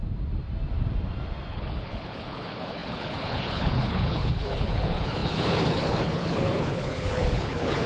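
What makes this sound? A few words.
jet airliner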